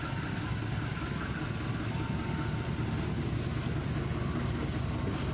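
Diesel-electric locomotive approaching with a train of passenger coaches, its engine running with a loud, steady low drone.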